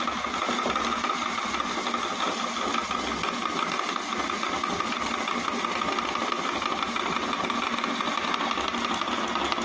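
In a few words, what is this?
meat grinder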